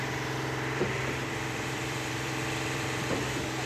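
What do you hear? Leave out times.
Ashok Leyland transit mixer's diesel engine running steadily to drive the rotating drum.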